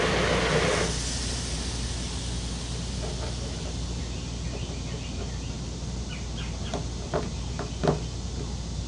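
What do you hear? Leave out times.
Aerosol can of Great Stuff expanding foam spraying through its dispenser straw into a hollow cooler lid.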